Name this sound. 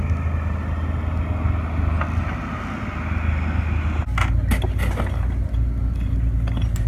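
digging tools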